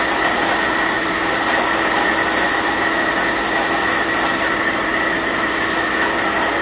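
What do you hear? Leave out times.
Drill press spinning a hardwood plane knob while 150-grit sandpaper is held against it: a continuous rubbing hiss that swells and eases with the hand pressure, over the steady hum of the press.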